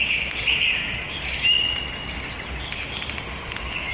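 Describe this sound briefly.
Small forest songbirds singing, many overlapping chirps and trills, over a steady low background hiss.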